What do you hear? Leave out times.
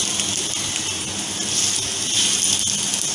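Oil sizzling under an aloo paratha being shallow-fried in a hot nonstick pan, with a spatula scraping and tapping against the pan in short clusters.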